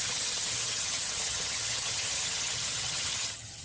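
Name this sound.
deep frying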